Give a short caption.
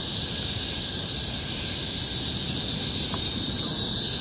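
Cicadas shrilling in chorus: a loud, steady, high-pitched drone that does not let up, over a low rumble.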